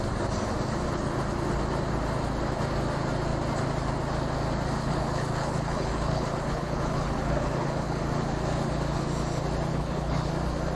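Suzuki GS150 motorcycle's single-cylinder four-stroke engine running at a steady cruise, under constant wind and road noise.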